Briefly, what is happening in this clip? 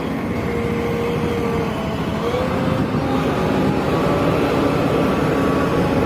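Diesel engine of a JCB 3DX backhoe loader running steadily as it drives along the road.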